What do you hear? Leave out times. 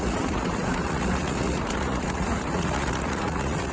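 Wind rushing over the microphone of a moving motorcycle, with the Bajaj Pulsar NS's engine running steadily underneath.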